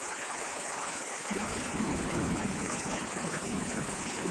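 Heavy rain and running floodwater, a steady hiss. About one and a half seconds in, a low rumble joins it for about three seconds.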